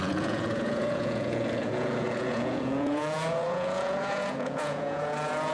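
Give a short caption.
Ferrari 599XX's V12 pulling away.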